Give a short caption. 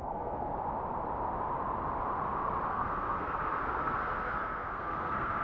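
Howling wind as a spooky ambience.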